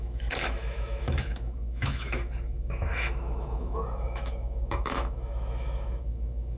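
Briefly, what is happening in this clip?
Scattered light clicks and knocks of wooden chopsticks and a plastic takeout container being handled, about half a dozen.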